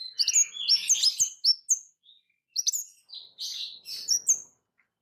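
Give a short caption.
Kemade songbird singing: runs of sharp, high 'cit' chirps, mixed with quick twittering, repeated with short pauses.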